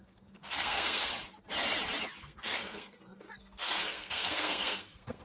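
A hand drill run in four short bursts, each under a second, boring into the car's sheet-steel rear body panel. A few sharp knocks come near the end.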